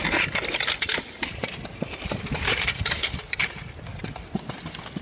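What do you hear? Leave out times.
Kick scooter rolling over pavement, its small hard wheels and deck rattling with a string of irregular sharp clicks and knocks over a low rumble.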